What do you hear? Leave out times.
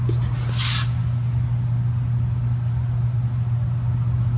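Steady low hum of an RMT C-Smart swing-beam hydraulic shear's motor and pump running idle.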